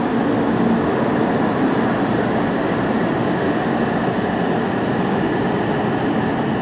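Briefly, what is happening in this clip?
E2 series Shinkansen train pulling out of the station and accelerating past: steady running noise with a whine that slowly rises in pitch as it gains speed.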